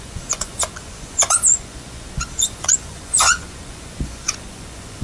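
Dry-erase marker squeaking on a whiteboard: a string of short, high squeaks and ticks as gate symbols and connecting lines are drawn in quick strokes.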